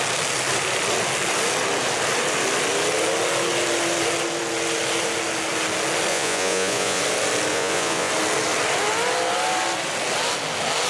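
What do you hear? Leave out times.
Many full-size demolition derby cars running at once, their engines repeatedly revving up and dropping back as they drive and ram one another, with a few knocks of collisions among them.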